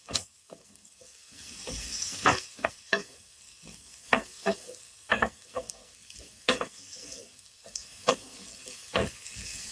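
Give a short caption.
Wooden spatula stirring sliced carrots, onion and red bell pepper in a black frying pan, knocking against the pan many times at an irregular pace over a light sizzle of the vegetables sautéing.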